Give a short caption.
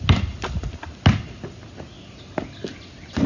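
Basketball bouncing on hard ground.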